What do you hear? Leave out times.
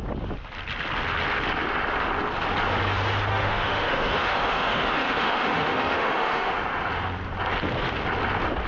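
Heavy wind noise on the microphone.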